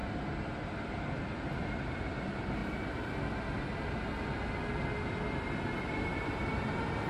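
Electric freight locomotive drawing near at low speed with a train of car-carrier wagons: a steady rumble that slowly grows louder, with a faint whine rising gradually in pitch.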